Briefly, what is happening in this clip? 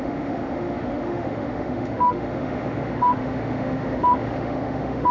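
BBC Greenwich Time Signal pips on the radio.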